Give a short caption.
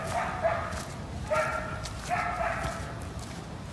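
A dog barking repeatedly, mostly in quick pairs.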